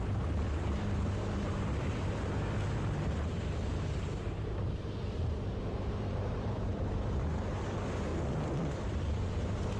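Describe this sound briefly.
4WD driving along a dirt track, heard from outside the body low on the door: the engine runs steadily under a constant rush of tyre and wind noise.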